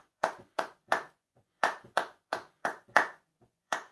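Hand clapping a simple rhythmic beat: sharp claps about three a second, four in a row, a short break, then another run.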